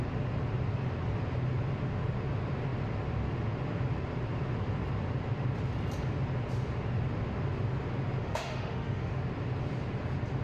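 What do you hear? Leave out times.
Large generator set running steadily: a loud, even mechanical noise over a deep hum.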